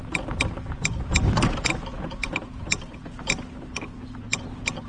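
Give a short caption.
A rapid, continuous run of small mechanical clicks and rattles, like a wheeled cart rolling over fairway grass. Low gusts of wind rumble on the microphone a few times.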